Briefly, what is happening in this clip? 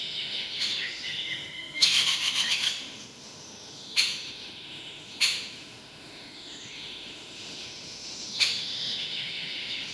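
Birds chirping and calling in repeated bouts of high chirps.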